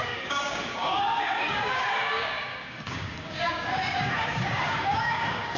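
Basketball dribbling and bouncing on a hardwood gym floor during play, amid shouting voices from players and spectators, echoing in the hall.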